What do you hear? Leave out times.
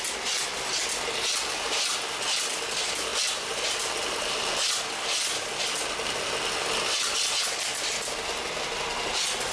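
Vintage Estrela Fitti Show toy race track: a few light plastic clicks as it is set.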